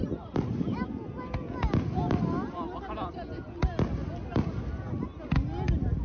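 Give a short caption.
Aerial firework shells bursting overhead: many sharp bangs at irregular intervals, sometimes two in quick succession.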